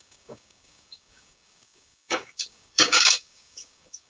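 Wooden coloured pencils clicking against each other and a hard surface as one is set down and others are picked up: a few light clicks, then a short, louder rattle about three seconds in.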